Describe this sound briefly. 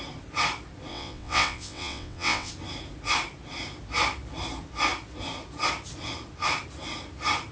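A woman's forceful, rhythmic breaths through the nose in bhastrika (bellows breath), faint.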